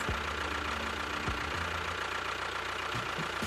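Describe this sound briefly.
Tractor engine running steadily.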